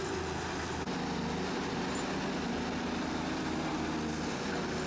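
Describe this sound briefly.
Heavy diesel excavator engines, the stuck Hyundai and the Cat 320 recovering it, running steadily under load.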